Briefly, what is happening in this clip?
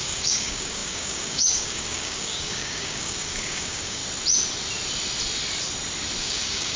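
Forest ambience: a steady high insect drone.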